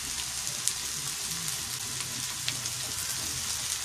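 Chopped onion and green capsicum sizzling in hot oil in a kadai: a steady hiss with scattered small crackles.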